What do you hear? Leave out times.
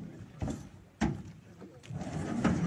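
Furniture being loaded onto a truck bed: a few separate knocks and thumps of wood and metal being pushed and set down, with faint voices in between.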